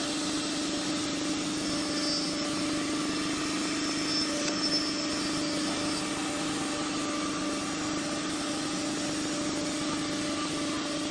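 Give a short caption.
Automatic tool-change CNC woodworking router running.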